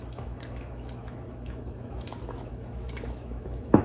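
Silicone spatula stirring thick sambar in a stainless steel pot: soft wet squelching and scraping over a low steady hum, with one sharp knock about four seconds in.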